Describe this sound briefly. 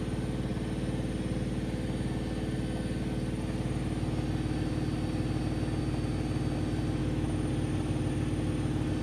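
Bauknecht 6 kg top-loading washing machine spinning, a loud steady drone with a strong low hum.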